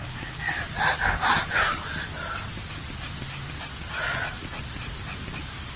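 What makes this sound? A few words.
pencil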